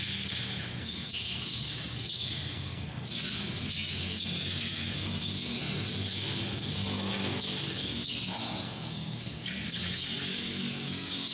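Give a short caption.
Many small birds chirping and twittering continuously, with the calls overlapping. A low steady hum runs underneath and breaks off a few times.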